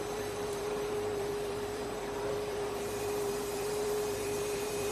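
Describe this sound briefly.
Five-layer stretch film cast line running: a steady mechanical rushing hum with a constant mid-pitched whine.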